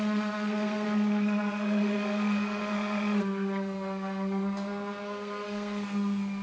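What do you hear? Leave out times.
Corded random orbital palm sander switched on.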